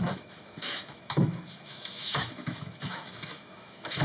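A pleated furnace air filter being handled and slid into its box on a workshop air filter: several knocks and thumps with short scraping and rustling between them, the sharpest thump just under one and a half seconds in and another near the end.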